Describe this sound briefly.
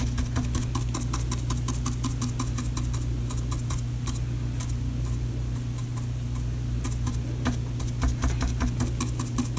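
Paintbrush dabbing on the painting surface.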